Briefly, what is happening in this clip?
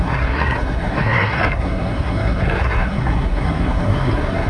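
Steady rush of wind and airframe noise in the cockpit of a RANS S-10 Sakota light aircraft coming in to land without its propeller, with the propellerless engine humming underneath.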